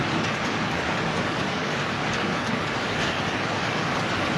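Heavy rain mixed with hail, a steady hiss with scattered sharp ticks of hailstones striking hard surfaces.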